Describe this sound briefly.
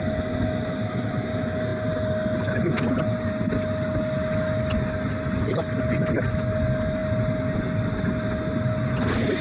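A bee vacuum's motor runs with a steady whine while it draws bees in through a hose at the wall cavity.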